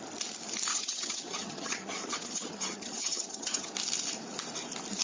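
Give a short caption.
Scissors cutting through a fully dried ridge gourd, snipping and tearing its brittle papery skin and stringy fibres with a continuous dry crackling and crunching.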